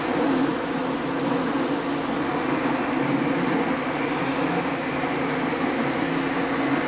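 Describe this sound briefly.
Nagoya subway 3000 series train running between stations, heard from inside the car: a continuous rumble of wheels on rail with a steady hum that swells and eases as it goes.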